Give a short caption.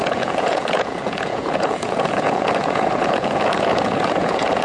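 Steady rushing noise of a road bicycle rolling on paved town streets, tyre and wind noise over the microphone, with scattered small clicks and rattles.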